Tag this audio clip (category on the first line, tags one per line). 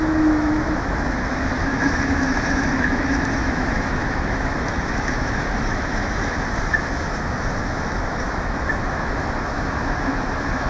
Soundscapes > Nature
alice-holt-forest
raspberry-pi
field-recording
nature
modified-soundscape
soundscape
natural-soundscape